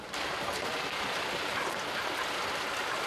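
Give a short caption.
Steady running noise of a parked chartered coach, with scattered clicks and knocks of bags and gear being handled.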